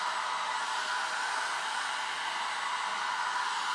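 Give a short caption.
Handheld hot-air blower running with a steady, even rushing hiss.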